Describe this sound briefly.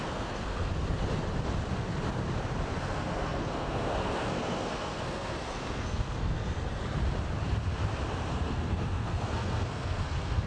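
Small sea waves breaking and washing up on a sandy beach, with wind buffeting the microphone as a steady low rumble.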